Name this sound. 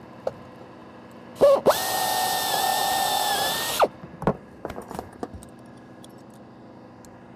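air drill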